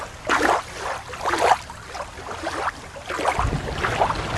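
River water lapping and splashing at the shoreline in uneven little surges, with wind rumbling on the microphone near the end.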